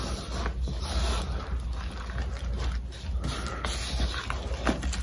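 Silicone spatula stirring flour and water in a bowl, a faint, irregular scraping and rubbing as a wet no-knead bread dough is mixed together.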